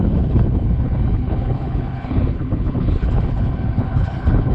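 An open-sided three-wheeler auto-rickshaw in motion: a steady low rumble of the vehicle and road noise.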